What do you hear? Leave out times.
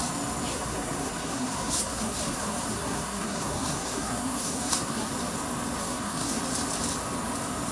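Steady mechanical hum and hiss of a street-food shop kitchen, with a few faint clicks.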